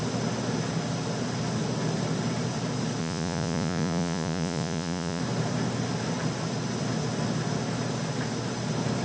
Pacific Heights, San Francisco, CA, USA - burning up!
A recording of a old heater, dank grubby basement/inlaw apt. low heating ducts everywhere... the film "Brazil"/ small space/ iphone app/ getting ready to leave for school/ inside the actual unit vent close to flames.
26 September 2012